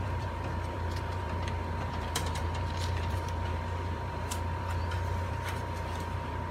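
A steady low hum with a faint steady high tone above it, and scattered light clicks and taps from stiff cardboard flower petals being pressed and handled on a wooden table.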